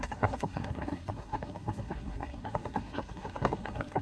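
A pot of sinigang soup at a hard rolling boil with the lid off, a dense irregular crackle of bubbles popping. The broth is foaming up to the rim, on the point of boiling over.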